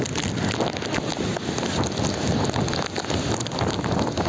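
Typhoon wind and driving rain, loud and gusting, buffeting the phone's microphone.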